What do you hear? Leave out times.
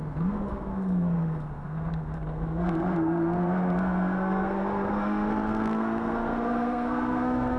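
Peugeot 106 GTi rally car's 1.6-litre 16-valve four-cylinder engine driven hard, heard from inside the cabin. The revs climb and break off sharply several times at gear changes.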